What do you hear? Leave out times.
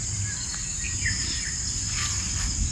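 Steady, shrill chorus of insects calling without a break, with short repeated chirps cutting in and out over it and a low rumble underneath.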